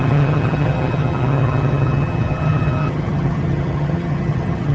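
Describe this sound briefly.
Steady low drone of running kitchen machinery.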